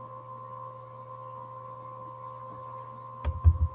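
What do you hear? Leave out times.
Steady electrical hum with thin higher tones over an open video-call audio line.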